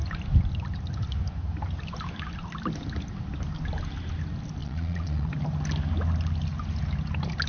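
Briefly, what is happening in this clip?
Water lapping and trickling against a bass boat's hull, over a steady low rumble.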